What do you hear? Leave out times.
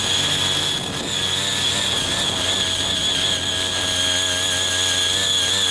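Small engine of a CY50 mini cultivator running hard under load as its rotary tines dig deep into soil, with a steady high whine over the engine note.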